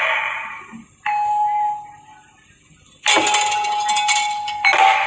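Sundanese gamelan accompanying wayang golek: struck bronze instruments in four separate ringing strokes, one a single clear note ringing for about a second, the last two louder and brighter with a clash of metal.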